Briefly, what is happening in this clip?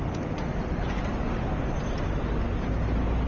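City street traffic.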